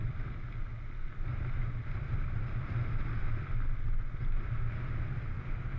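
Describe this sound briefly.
Wind buffeting a GoPro action camera's microphone over the steady rumble of mountain bike tyres rolling on a gravel trail at speed.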